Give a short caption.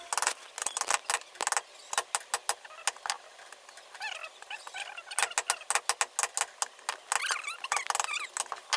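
Wooden mallet striking a carving gouge as it cuts into a wood carving.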